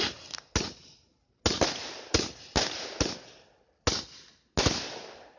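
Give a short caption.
Fireworks going off. First comes a string of separate sharp bangs.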